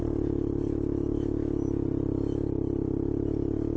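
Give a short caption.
A 250 ATV's engine running at low, steady revs, holding an even pitch with no revving up or down.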